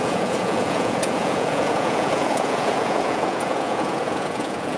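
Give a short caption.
BR Sulzer Type 2 diesel locomotive approaching with a train of coaches.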